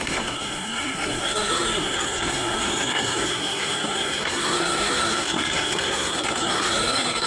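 An RC plane's motor whines at low throttle, heard through its onboard camera. The pitch steps up and back down a few times. Light rattling comes from the airframe as it rolls on the grass.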